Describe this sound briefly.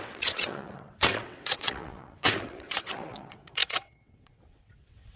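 Shotgun shots.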